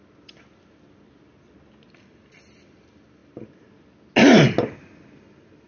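A man coughing once, short and loud, with his voice dropping in pitch through it, about four seconds in. A faint click and a brief hiss come before it.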